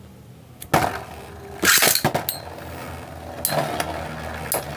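Beyblade spinning tops launched from a ripcord launcher into a clear plastic stadium. A sharp clack comes about half a second in, then a loud rattling burst as they are ripped off and land. After that the tops keep up a steady whir on the plastic floor, broken by a few sharp clacks.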